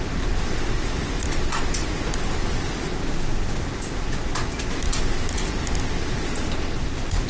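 Calculator keys being pressed: a dozen or so light clicks at irregular spacing, over a low steady hum.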